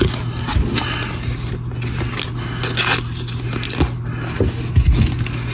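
Trading cards being handled: cards sliding and flicking against one another, with soft rustles and light card clicks, a few sharper taps around the middle. A faint low hum runs underneath.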